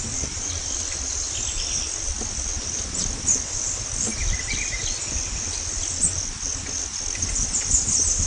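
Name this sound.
insects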